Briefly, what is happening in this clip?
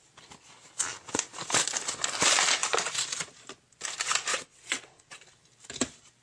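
Clear plastic blister pack and card backing of a carded die-cast toy car crinkling and tearing as it is pulled open. The sound comes in several bursts.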